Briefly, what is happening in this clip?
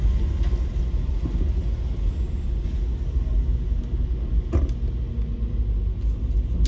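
Car driving: a steady low road and engine rumble heard from inside the cabin.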